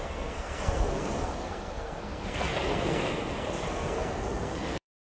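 Sea surf washing on the shore, with wind buffeting the microphone in a steady rush of noise. It cuts off abruptly to total silence about five seconds in.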